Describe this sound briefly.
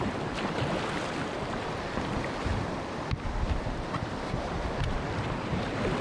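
River water rushing and splashing close to the microphone around an inflatable packraft, with scattered short splashes and wind buffeting the microphone.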